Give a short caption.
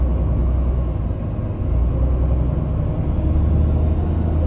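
Toei city bus running, heard from inside the cabin.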